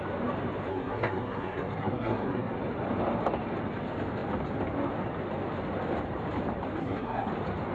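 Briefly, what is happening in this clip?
750 mm narrow-gauge passenger train climbing a grade, heard from an open carriage window: a steady rumble and clatter of the wheels on the track, with scattered sharp knocks over the rail joints.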